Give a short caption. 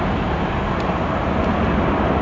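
Jet engines of a departing Boeing 777-200ER at takeoff thrust during the climb-out: a steady, deep rumble with a faint held tone.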